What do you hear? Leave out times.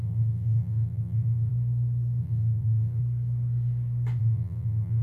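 A steady low hum at one pitch.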